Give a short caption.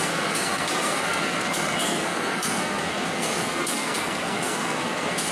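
Steady train noise at a railway station, with irregular sharp metallic clicks and rattles over it.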